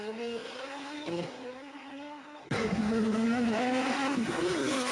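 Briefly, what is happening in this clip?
Race car engines revving high and dropping again and again as the cars brake and accelerate through a slalom of cones.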